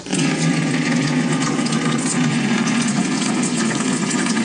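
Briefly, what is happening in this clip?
Old engine coolant draining from the car's cooling system in a steady stream, splashing into a clear plastic jar.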